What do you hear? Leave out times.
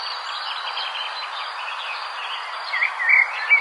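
Summer nature ambience: birds chirping here and there.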